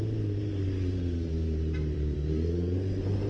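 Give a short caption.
Suzuki Hayabusa's inline-four engine running at low revs in slow stop-and-go riding, its pitch wavering up and down with small throttle changes.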